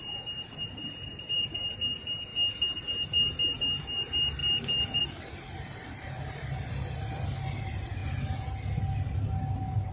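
Pedestrian crossing's audible signal beeping: a fast, even run of high-pitched beeps, about three a second, meaning the crossing is showing green to walkers; it stops about five and a half seconds in.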